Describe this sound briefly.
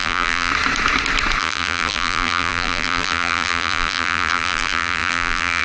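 Heavy rain: raindrops striking the camera in many sharp, irregular clicks over a steady hiss of rain on the wet road.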